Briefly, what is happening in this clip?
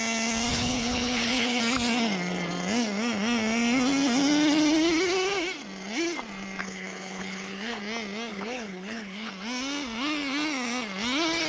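Traxxas Nitro Slash RC truck's small nitro two-stroke engine, a high buzzing note that rises and falls as the throttle is worked. It drops back to a steady idle several times.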